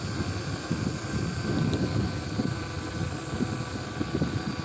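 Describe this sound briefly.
Wind buffeting the microphone as a bicycle rides along, a steady low rumble.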